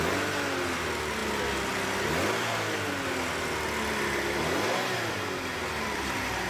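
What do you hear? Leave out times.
Hyundai EF Sonata DOHC 16-valve four-cylinder engine running after being started.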